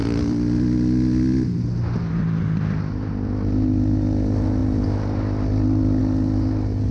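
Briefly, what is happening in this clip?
Enduro dirt bike engine accelerating hard.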